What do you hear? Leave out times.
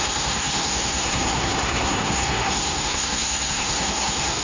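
Diesel engine driving a band sawmill, running steadily with a low even beat.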